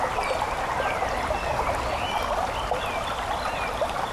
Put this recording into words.
alluvial forest(softwood) with small stream and forest birds singing. Zoom H1 (XY stereo) in DIY blimp type fluffy windshield.